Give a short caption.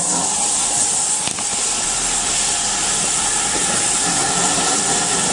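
Steam locomotive hauling coaches beneath a footbridge, giving off a loud, steady hiss of steam over the running noise of the train.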